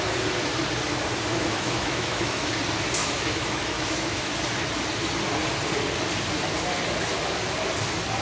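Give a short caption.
Indistinct murmur of a crowd's voices over a steady hiss.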